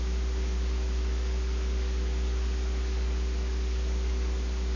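Steady low electrical hum of the mains type, with a few higher steady tones above it and a faint hiss, holding an even level throughout.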